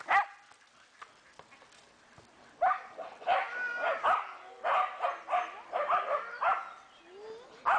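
Shetland sheepdogs barking in quick runs of sharp, high barks and yips, with a lull of about two seconds near the start.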